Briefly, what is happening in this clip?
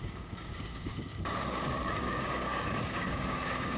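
Compact tractor engine running as it tows a steel disc harrow, the discs clattering and grinding over the ground.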